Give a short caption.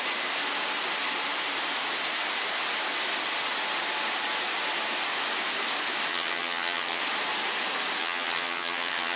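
WashTec Combiwash rollover car wash gantry running a pass over a car: a loud, steady rushing noise with a faint, steady motor whine.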